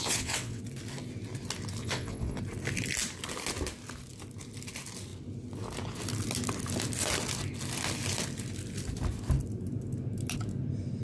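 Clear cellophane shrink wrap being torn and crumpled off a cardboard trading-card wax box: irregular crinkling with a few louder, sharper rips.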